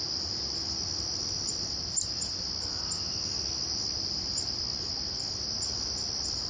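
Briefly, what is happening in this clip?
Insects droning steadily at a high pitch, with scattered short, high bird chirps.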